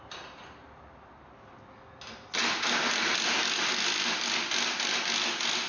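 A cordless impact driver hammers a leaf-spring mounting bolt tight on a golf cart's rear suspension. It starts sharply about two seconds in and runs as a loud, steady rattle, after a few light clinks of tools being handled.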